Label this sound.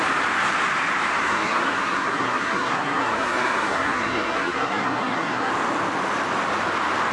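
tram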